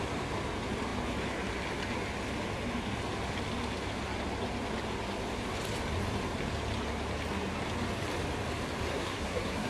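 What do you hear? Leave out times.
Wildebeest herd crossing a river: continuous splashing and churning water as the animals leap in and swim across, over a steady low rumble.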